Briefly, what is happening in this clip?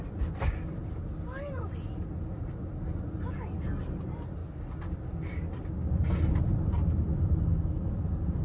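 Car road noise heard from inside the cabin while driving: a loud, steady low rumble of engine and tyres.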